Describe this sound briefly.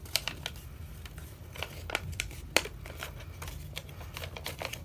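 Sheet of origami paper being folded and creased by hand, with irregular crinkling and sharp little paper crackles as the flaps are lifted and pressed flat.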